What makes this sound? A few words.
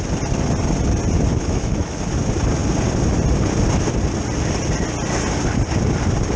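go-kart engine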